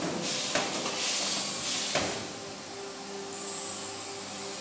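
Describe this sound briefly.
Chain-making machinery in a chain factory: a steady machine hum.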